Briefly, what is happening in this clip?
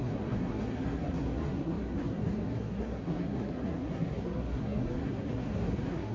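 A train of empty coal hopper cars rolling past in a steady rumble, with the wheels clicking over the rail joints.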